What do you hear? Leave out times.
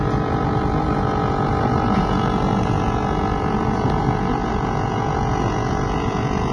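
Kids' instant print camera's built-in thermal printer running after a button click: a steady mechanical whine of several fixed tones as the motor feeds paper and prints the photo.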